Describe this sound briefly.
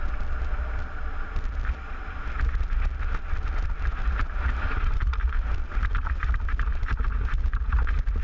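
Mountain bike rattling and clattering over rocky trail at speed, with many short knocks from the bike and wind buffeting the camera microphone in a steady low rumble.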